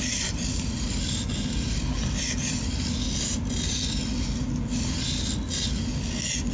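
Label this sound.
knife sharpening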